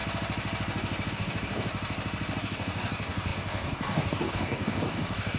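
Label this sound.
stationary engine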